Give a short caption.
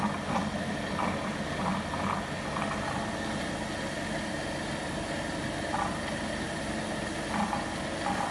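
Steady mechanical drone of a running Koppens/CFS coating, breading and frying line: conveyor mesh belts, batter and breading machines and belt fryer, with a constant high tone over the hum. Short clusters of higher sounds come and go a few times.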